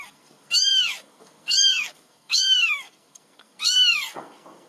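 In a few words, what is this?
kitten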